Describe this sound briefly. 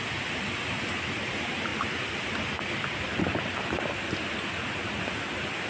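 Steady rush of water, with scattered light taps and wet slaps as caught fish are handled on wet rock.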